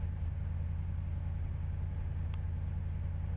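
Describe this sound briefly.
1966 Lincoln Continental's 462 V8 idling steadily with an even low rumble.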